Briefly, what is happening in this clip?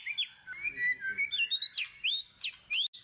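White-rumped shama (murai batu) singing loudly and almost without pause: a fast, varied run of clear whistles, slurred sweeping notes and chattering phrases, with short breaks between bouts.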